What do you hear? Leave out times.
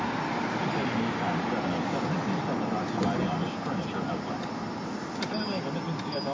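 Steady road and engine noise heard from inside a moving car's cabin, with indistinct voices underneath.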